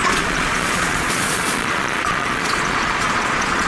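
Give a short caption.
A few light clicks and knocks as a stainless-steel strainer bowl of uncooked rice is handled and lifted, over a steady faint hiss.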